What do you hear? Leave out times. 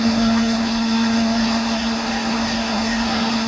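Steam locomotive No. 92.2271, a 1919 Krauss tank engine, running slowly along the track.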